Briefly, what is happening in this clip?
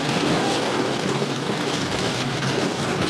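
Hail and heavy rain drumming on a car's roof and windscreen, heard from inside the cabin, as a dense steady patter.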